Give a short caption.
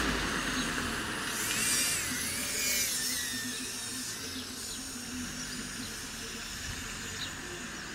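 Tiny whoop FPV quadcopter flying, the high whine of its small motors rising and falling in pitch with the throttle. It has three louder, harsher surges.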